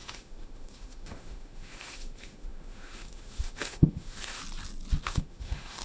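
Hands kneading ground beef mixed with grated onion and spices in a bowl, making irregular soft squishing noises with a few sharper clicks.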